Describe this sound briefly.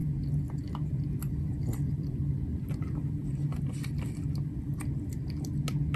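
Cat eating wet food loudly from a metal bowl: a continuous run of small wet chewing clicks and smacks, over a steady low hum.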